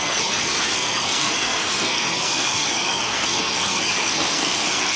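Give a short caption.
Shockwave jet truck's turbojet engines running loud, a steady jet blast with a whine that glides up and down in pitch.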